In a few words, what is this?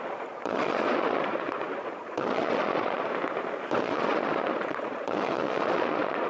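fireworks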